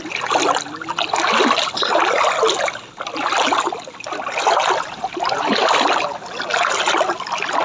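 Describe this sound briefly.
Footsteps wading through shallow seawater.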